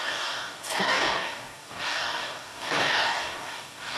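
A person breathing hard during walking lunges: three forceful exhalations, about a second or two apart, each fading quickly.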